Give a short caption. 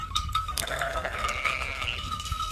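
Sheep bleating repeatedly, about nine short calls, over a steady high ringing of sheep bells.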